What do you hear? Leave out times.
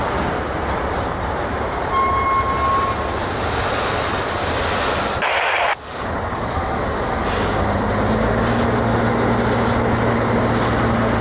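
Multi-level autorack freight cars rolling past, a steady rumble and rattle of steel wheels on the rails.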